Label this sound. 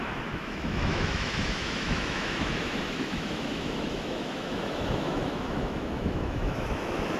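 sea waves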